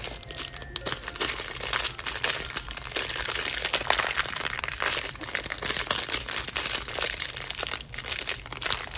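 Thin clear plastic wrapper bag around a squishy toy crinkling and crackling continuously as hands handle and tug at it.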